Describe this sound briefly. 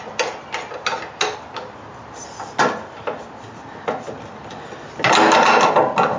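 Steel bolts and nuts being fitted by hand into a generator's tubular steel handle clamp: scattered metallic clinks, taps and rubbing.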